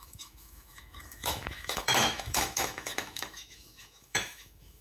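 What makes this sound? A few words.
spoon and bowl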